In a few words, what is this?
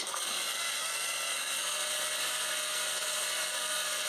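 power steering pump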